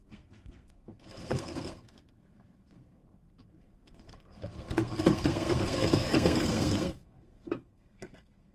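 Sewing machine stitching a pocket seam onto a kurti, running in a short burst about one and a half seconds in and a longer run of about two and a half seconds from about four and a half seconds in. The seam is stitched twice, a double row that makes it secure. Two brief clicks come near the end.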